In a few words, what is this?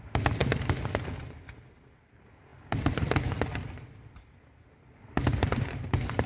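fireworks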